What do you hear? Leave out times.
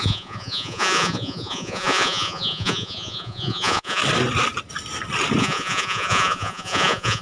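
Plastic and cloth bags rustling and crinkling as they are handled and passed from hand to hand, with scattered small knocks. The sound breaks off abruptly a few times.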